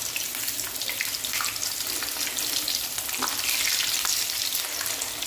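Breaded shrimp frying in very hot oil in a pan: a steady crackling sizzle with scattered pops.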